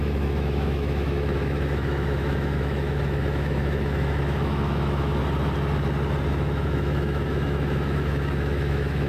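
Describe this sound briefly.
Single-engine Cessna's piston engine and propeller running at a steady pitch in flight, heard from inside the cabin as an even, loud drone.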